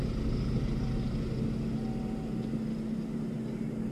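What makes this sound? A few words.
engine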